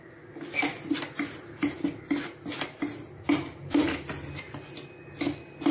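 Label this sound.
mixer grinder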